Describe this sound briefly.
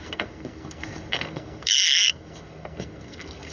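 Fishing reel drag buzzing as a hooked fish pulls line off against a bent rod.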